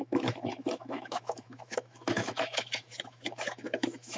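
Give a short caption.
A cardboard autographed-baseball box being opened and handled by hand: irregular rustling, scraping and knocking of cardboard, over a steady low hum.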